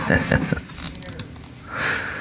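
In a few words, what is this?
clicks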